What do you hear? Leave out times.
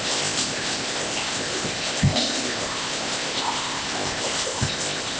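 Steady rain pattering, an even hiss full of tiny drop ticks.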